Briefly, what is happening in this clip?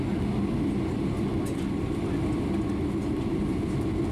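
Cabin noise of a Boeing 757-200 taxiing: a steady low rumble from the idling jet engines and the wheels rolling over the taxiway pavement, heard from inside the passenger cabin.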